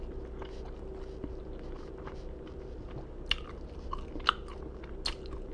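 Close-miked chewing of fried food with wet open-mouth smacking, several sharper lip smacks in the second half.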